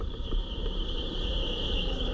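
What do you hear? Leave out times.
Rental go-kart driven at speed around an indoor track, heard from on board: a steady motor and tyre rumble with a high whine that comes and goes. A few short knocks from the kart jolting over the track.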